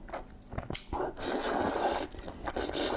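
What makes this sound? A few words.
slurping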